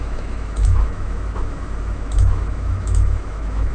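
A few faint computer mouse clicks, spaced out, over near silence with a low steady hum.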